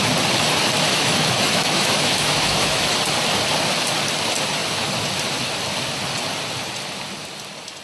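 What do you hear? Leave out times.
Steady rain hissing.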